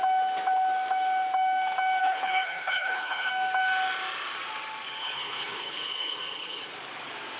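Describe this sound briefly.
KRL electric commuter train passing over a level crossing, its wheels clicking over the rail joints, under the crossing's warning alarm sounding one steady high tone.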